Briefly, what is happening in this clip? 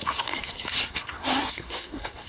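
Vietnamese pot-bellied pigs grazing, with a scatter of faint crunching and biting sounds at irregular intervals.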